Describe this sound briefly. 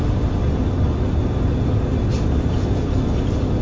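Steady low room hum, with a few faint soft taps as a metal grill scraper presses down through bread dough onto a pastry mat.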